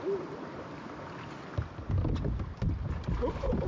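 Canoe hull knocking and scraping on river rocks as it comes in to land at the shore, a run of knocks and low thuds through the second half.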